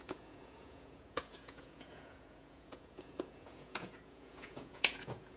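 Rubber spatula and knife scraping and tapping against a metal mixing bowl and foil pie tin while a thick whipped filling is scooped out and spread: scattered soft clicks and scrapes, the sharpest a tap a little past four and a half seconds in.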